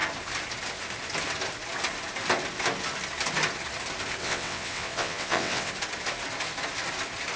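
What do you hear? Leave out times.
Rain on a tin roof: a steady hiss of rainfall with irregular sharp drops ticking on the metal.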